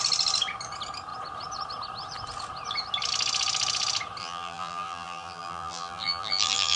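A wren singing: three bursts of rapid rattling notes, each about a second long, with short chipping notes between them, over a steady background hum.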